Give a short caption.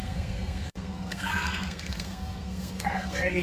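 A nearby machine humming steadily and low, with faint steady tones above the hum and no break or change.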